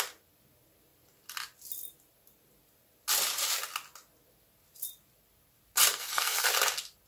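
Packet of Olivem 1000 emulsifier pellets being handled, its packaging rustling and crinkling in separate bursts, three longer ones and a few brief ones, with the pellets shifting inside.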